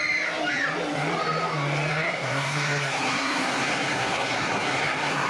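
An engine running at a steady speed, its pitch dipping and rising again about two seconds in, then holding steady.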